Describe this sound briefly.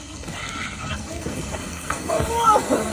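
A young child's high-pitched squeals and babble in short bursts, with water splashing as she swims with an adult.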